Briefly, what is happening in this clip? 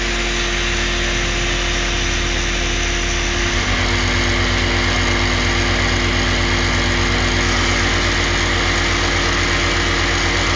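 A few light clicks and knocks as the shop-made lathe duplicator's follower pin is handled.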